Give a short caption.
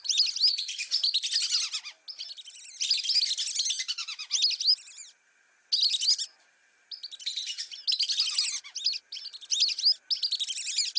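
A flock of whistling ducks (belibis) giving high, shrill whistled calls in quick overlapping bouts with short pauses between them. It is a looped lure-call recording made to draw whistling ducks in.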